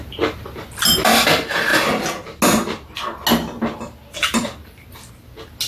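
Metal spoon and chopsticks clinking and scraping against ceramic bowls on a metal serving tray, mixed with close-up eating noises. There are many short clicks, with louder bursts about half a second in and again near two and a half seconds in.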